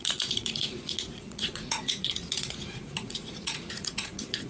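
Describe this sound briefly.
Wire whisk beating a thin cake batter in a glass bowl, its metal wires clinking rapidly against the glass.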